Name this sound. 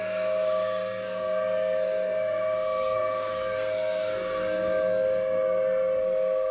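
siren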